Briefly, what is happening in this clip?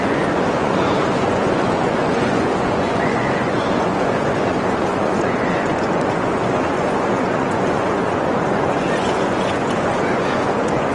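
Steady wash of ocean surf with a bird calling over it.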